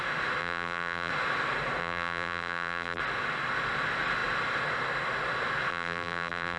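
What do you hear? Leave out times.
Motorcycle on the move: steady engine and wind-rush noise.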